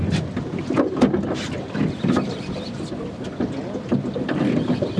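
Sounds aboard a small fishing boat at sea: a steady rush of wind and water, with scattered knocks and clicks throughout.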